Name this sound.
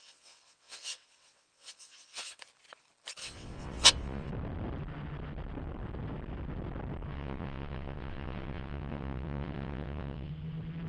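quadcopter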